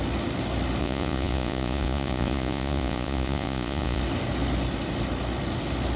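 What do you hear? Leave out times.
Avro Lancaster bomber's Rolls-Royce Merlin V12 piston engines idling on the ground, a loud, steady running sound.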